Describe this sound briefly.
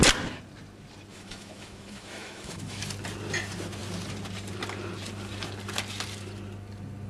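Rustling and crinkling of a tight sequined dress as it is pulled on.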